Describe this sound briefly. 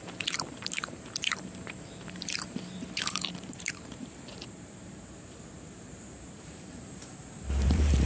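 Close-miked eating sounds: chewing with sharp, crunchy bites, from rice eaten with fish curry, fried fish and raw onion.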